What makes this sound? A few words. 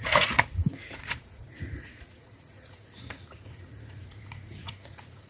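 insect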